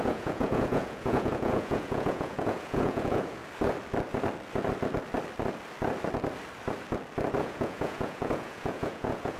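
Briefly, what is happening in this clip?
Aerial fireworks display: loud, dense, unbroken crackling and bangs as shells and glittering stars burst overhead.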